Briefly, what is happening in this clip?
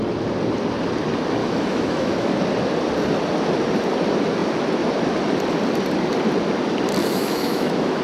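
Fast river water rushing over rocks in a shallow riffle: a steady, loud rush close to the microphone.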